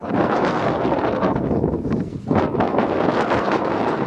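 Wind buffeting the microphone over the turning-over of a two-wheel walking tractor's engine being hand-cranked, starting abruptly a moment in as the sound cuts in.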